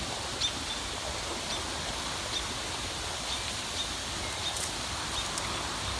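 Outdoor ambience: a small bird gives a short high chirp every second or so over a low, steady rumble.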